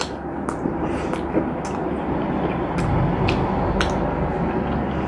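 A person chewing a mouthful of sandwich with the mouth closed, giving faint, scattered wet clicks and smacks.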